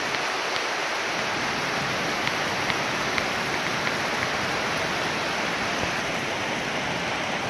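Steady rushing of a waterfall, with a few faint ticks over it.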